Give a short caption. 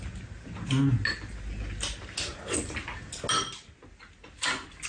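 Metal spoons clinking and scraping against bowls and a metal serving tray during a meal, in scattered short clicks.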